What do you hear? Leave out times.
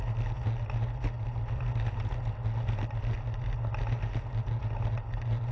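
Steady low rumble of wind and road vibration picked up by a handlebar-mounted GoPro Hero 4 on a moving bicycle, with frequent small clicks and rattles as it rolls over brick pavement.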